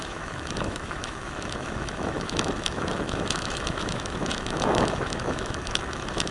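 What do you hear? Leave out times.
Bicycle ridden along a rough dirt track: steady tyre and road noise with frequent irregular knocks and rattles as the bike jolts over bumps.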